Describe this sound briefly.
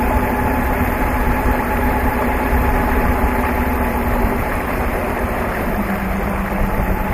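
Electric boat motor humming under way over a steady rush of water and wind.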